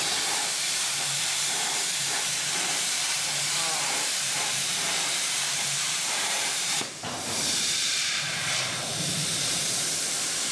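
CNC plasma cutter's torch cutting steel plate: a steady, loud hiss of the plasma arc and gas jet. It cuts out briefly about seven seconds in and again at the very end, as the arc stops between cuts.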